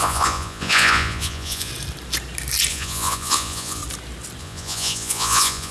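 Squishing and crackling of thick green snow slime being squeezed out of a flexible plastic cup, with the cup's plastic crinkling. A longer crackle comes about half a second in, and several sharp clicks follow.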